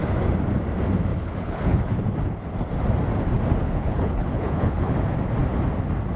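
Storm surf breaking against a rock seawall, a steady churning wash with strong wind buffeting the microphone.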